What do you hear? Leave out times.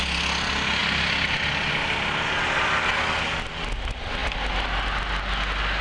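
Boeing 737 jet engines (CFM56 turbofans): a departing airliner's engine roar with a high whine, fading as it climbs away.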